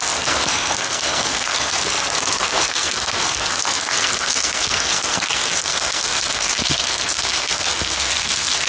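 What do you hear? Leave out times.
Steady patter and splash of falling and running water.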